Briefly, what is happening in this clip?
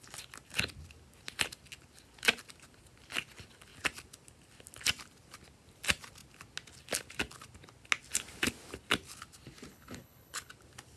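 Soft modelling clay handled in silicone moulds.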